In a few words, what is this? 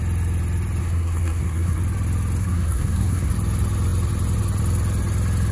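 motorcycle engine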